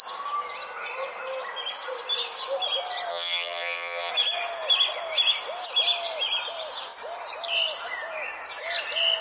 Relaxing-garden-sounds
relaxed, relax, garden